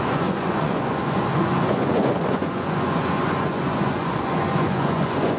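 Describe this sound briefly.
Wind noise on the microphone over the steady rush of the sea from a car ferry underway.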